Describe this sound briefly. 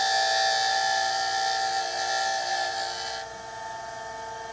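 Bench grinder running with a steady motor whine.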